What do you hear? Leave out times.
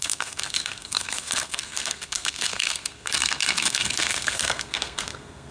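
Foil trading-card pack crinkling as it is torn open by hand.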